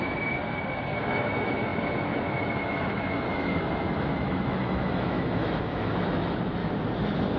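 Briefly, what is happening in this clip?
Boeing 747-400 freighter's four jet engines at takeoff thrust as it lifts off and climbs out: a loud steady roar with a high engine whine that slowly falls in pitch.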